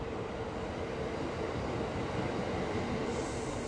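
Two-car Kintetsu 22600 series Ace electric limited express running past the platform, its rolling noise growing steadily louder with a steady hum. A high hiss comes in near the end.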